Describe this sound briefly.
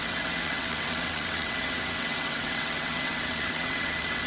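A 2005 GMC C7500 bucket truck's engine runs steadily, with a steady high whine from the hydraulics working the raised dump bed.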